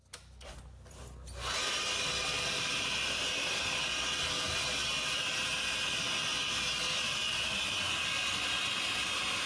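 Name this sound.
vacuum cleaner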